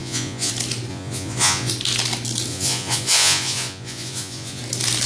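Foil wrapper of a Pokémon trading card booster pack crinkling and crackling in the hands as it is opened, in irregular bursts with one sharp, loud crackle a little past the middle.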